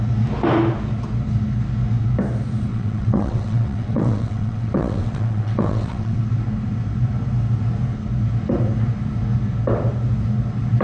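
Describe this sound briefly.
Steel plane iron being honed back and forth on a sharpening stone.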